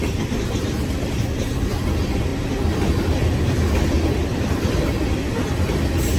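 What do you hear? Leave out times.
Freight cars of a manifest train, covered hoppers and tank cars, rolling past close by: a loud, steady rumble of steel wheels on the rails.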